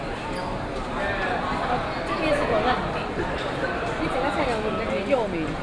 Zhongxiao W. Rd., Taipei - Soundwalk
Underground shopping street ground, from Station to Chongqing S. Rd. Binaural recordings, Sony PCM D50 + Soundman OKM II
Taipei City, Taiwan, 12 October 2013